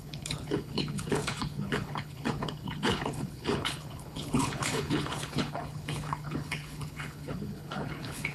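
Close-up chewing of a mouthful of sushi roll: soft, irregular wet mouth clicks and smacks, over a faint steady low hum.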